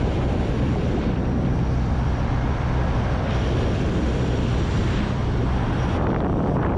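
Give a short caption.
Wind rushing over the microphone of an action camera mounted on the outside of a moving car, over the steady low hum of the car's engine and tyres on the road.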